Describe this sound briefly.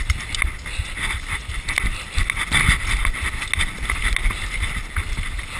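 Downhill mountain bike descending a steep, muddy forest track.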